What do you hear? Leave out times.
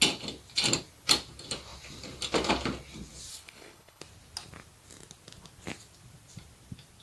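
Doorknob and latch hardware being handled and fitted: irregular metal clicks, rattles and short scrapes.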